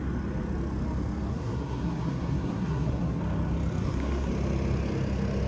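Steady city street traffic with the low, even hum of a vehicle engine running close by.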